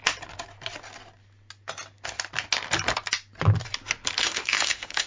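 Thin clear plastic wrapping crinkling and crackling as it is handled and pulled off a small plastic toy part, in two stretches with a short lull about a second in.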